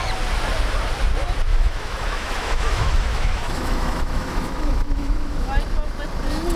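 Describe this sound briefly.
Wind buffeting the microphone over the surf of the sea on a beach.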